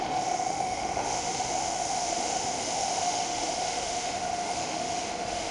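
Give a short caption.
SMRT C151B metro train running, heard from inside the carriage: a steady whine over the rumble of the wheels on the track.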